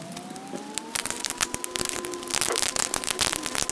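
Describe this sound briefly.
Hands handling a wooden spring clothespin and adhesive tape: scattered sharp clicks and handling noises.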